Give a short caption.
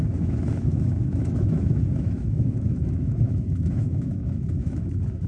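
Car driving along a rough dirt track, heard from inside the cabin.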